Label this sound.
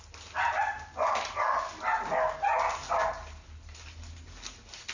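dog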